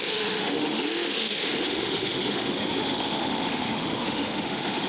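Lifted 4x4 mud truck's engine revving up and down twice as it plows through a mud pit, then running steadily under load as it pulls away.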